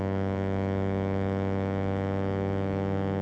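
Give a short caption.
Suzuki GSX-R150's single-cylinder four-stroke engine running flat out at high, steady revs at top speed: one unbroken, steady droning note.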